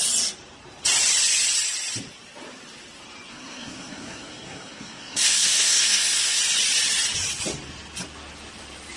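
Conveyor vacuum packaging machine letting out loud bursts of air hiss: a short one just after the start, a second of about a second soon after, and a longer one of about two seconds past the middle, with a lower steady machine noise between them.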